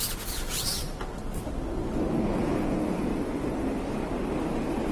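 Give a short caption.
Curling arena ambience.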